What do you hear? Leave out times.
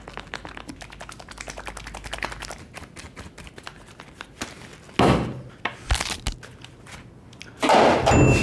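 A string of crinkling, crackling and clicking noises as hair and beauty products are handled.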